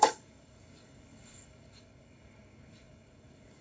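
A single short knock about a quarter second in, then near silence with faint, steady high-pitched tones.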